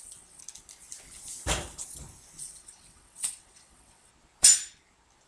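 Close handling noises: a dull thump with a rustle about two seconds in, a few small clicks, and a sharp click with a short ring a little before the end.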